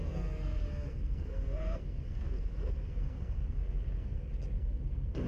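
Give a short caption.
Electric RC speedboat's motor heard from a distance out on the water, its pitch rising and falling as the throttle changes, over a steady low rumble.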